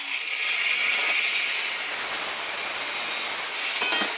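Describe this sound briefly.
Angle grinder with a thin cut-off wheel cutting through copper water pipe.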